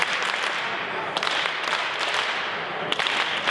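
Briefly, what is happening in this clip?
Live audience applauding, with many sharp individual claps standing out; the clapping swells a few times.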